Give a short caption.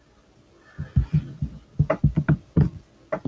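Irregular soft clicks and taps at a computer desk, mouse clicks among them, in several quick bunches.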